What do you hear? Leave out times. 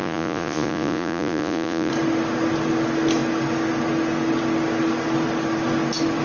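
Black sticky-rice cake slices sizzling in shallow oil in a steel wok over a gas flame, with a few light clicks of a spatula against the wok as the pieces are turned. A steady low hum runs underneath.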